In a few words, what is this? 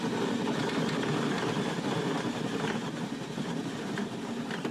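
power drill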